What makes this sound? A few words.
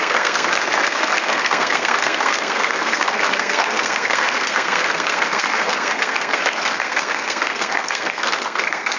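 applause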